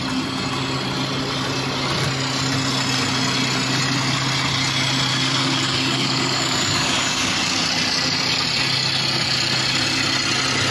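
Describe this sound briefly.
Model train running on the layout.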